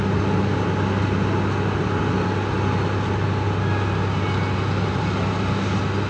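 Sugarcane harvester at work, its engine and machinery running steadily with a low, even hum.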